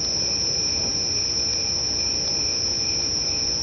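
A steady high-pitched whine with a fainter lower tone beneath it, unchanging throughout, over faint room hiss.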